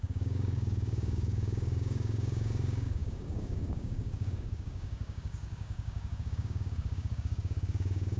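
Motorcycle engine running under way, recorded from the rider's helmet. It pulls harder about half a second in, eases off around three seconds, and picks up again near eight seconds.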